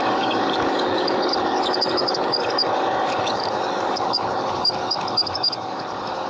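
Garden-railway model train running on its track, a steady mechanical whirring from its motor, gearing and wheels, with a few sharp clicks a little past halfway.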